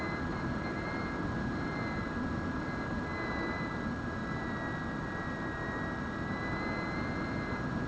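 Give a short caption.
Bixler foam RC plane's brushless electric motor and pusher propeller whining at a steady pitch that wavers slightly, under a constant rush of wind over the airframe, heard from the onboard camera in flight.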